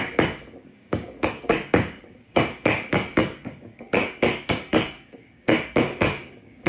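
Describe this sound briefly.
Rubber mallet striking a Ninebot ES4 scooter's front tire to tap it down over its rim on a 3D-printed jig. The blows come in quick runs of several with short pauses between.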